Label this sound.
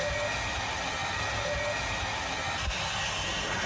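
hair dryer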